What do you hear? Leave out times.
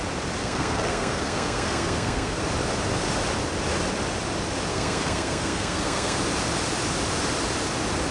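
Ocean surf: a steady rush of breaking waves and whitewater, swelling and easing a little.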